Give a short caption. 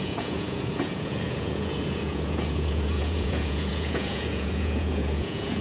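Rajdhani Express passenger coaches running along the track, heard from an open coach door: a steady rumble of wheels on rail with scattered clicks as the wheels cross rail joints.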